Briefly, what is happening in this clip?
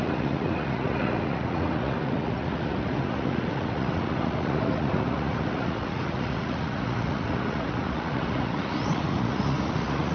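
Steady distant rumble of an Airbus A320's CFM56 turbofan engines as the airliner flies away after passing overhead, level barely changing.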